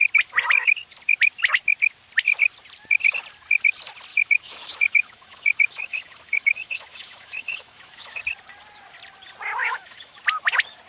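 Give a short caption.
Caged quails calling.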